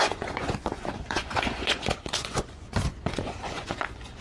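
Paper envelope being torn open by hand: a run of irregular rips and crinkling paper, loudest about a fifth of a second in.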